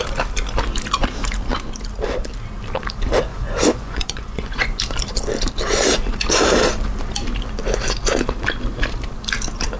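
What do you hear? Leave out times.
Close-miked eating of luosifen rice-noodle soup: wet chewing, crunchy bites and mouth smacks throughout.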